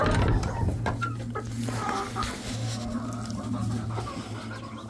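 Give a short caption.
Laying hens clucking.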